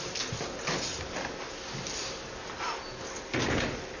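Scattered light knocks and rustling, with one louder, deeper thump about three and a half seconds in.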